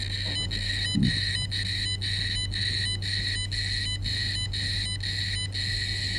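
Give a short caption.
Cornet electrosmog meter's audio output beeping in rapid, irregular pulses as it picks up the high RF transmission from a phone working in 4G LTE mode.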